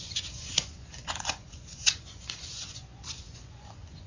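Folded paper notes and a card being handled: faint, scattered crinkles and rustles of paper, a few short crackles a second.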